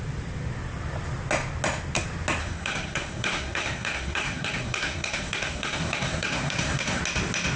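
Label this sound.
hammer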